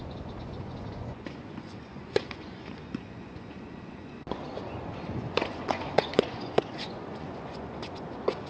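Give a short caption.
Tennis play on a hard court: sharp knocks of a tennis ball being struck by rackets and bouncing on the court, mixed with players' footsteps.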